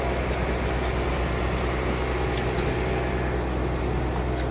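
Fishing trawler's engine running steadily, a constant low drone heard on deck.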